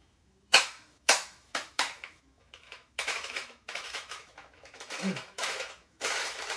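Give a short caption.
Plastic Bop It Extreme toy being worked by hand: sharp clicks and long stretches of rapid clicking and rattling as its broken spinner is turned, without the toy registering the spin.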